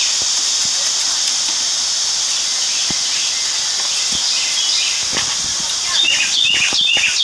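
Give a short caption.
Outdoor ambience: a steady high-pitched insect drone.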